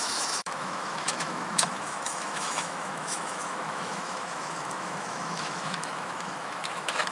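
Small wood-gas camping stove burning with an open flame: a steady soft rush of fire with scattered light crackles from the burning wood.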